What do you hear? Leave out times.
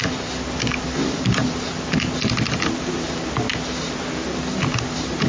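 Keys of a Casio fx-991EX ClassWiz scientific calculator being pressed to type in a sum: faint irregular clicks, some single and some in quick runs, over a faint steady hum.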